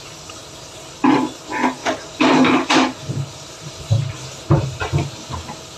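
Kitchenware clattering and knocking off-camera in two short bursts, the first about a second in and the second about four seconds in, over a steady low hiss from the adobo sauce simmering in the wok.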